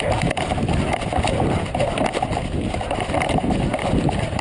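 Running footfalls of a canicross runner on grass and a dirt path, a steady string of irregular thuds, with the jostling of a body-mounted camera.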